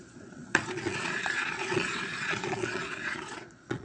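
Metal ladle stirring soup in a stainless steel pot, scraping and swishing through the liquid for about three seconds. It starts with a knock about a second in, and a second knock comes near the end.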